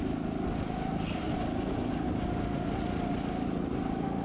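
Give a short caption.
Go-kart's small engine running at speed, heard onboard; its pitch climbs slowly, sags and climbs again several times as the kart accelerates out of corners and slows into them.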